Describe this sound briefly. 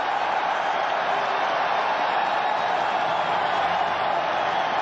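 Stadium crowd cheering steadily for an interception returned for a touchdown.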